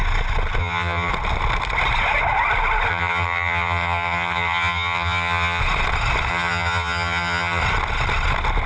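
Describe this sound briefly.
Traxxas Bandit RC buggy with a brushless motor driving over rough dirt, heard from a camera mounted on the car: a continuous rattling drivetrain and tyre noise, with the motor whine rising and falling with the throttle.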